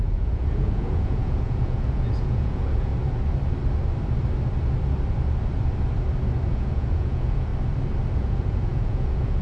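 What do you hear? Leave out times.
Steady flight-deck noise of an Airbus A320 descending on approach: a deep rumble with a rushing hiss over it and a faint steady hum.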